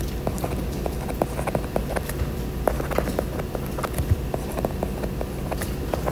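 Stylus tapping and scratching on a tablet's glass screen during handwriting: a string of faint, irregular clicks over a steady low hum.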